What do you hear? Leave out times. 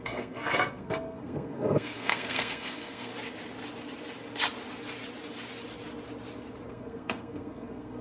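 Metal spoon and dishes clinking and clattering on a kitchen counter.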